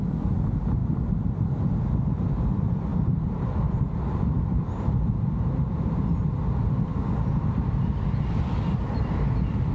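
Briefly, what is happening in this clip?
A moving vehicle's steady road and wind noise, with wind buffeting the 360° camera's microphone; the noise is low and even, with no changes.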